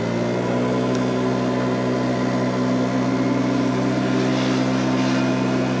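Wolf Islander scooter's small engine running under way at a steady pitch after pulling off, its note dropping at the very end.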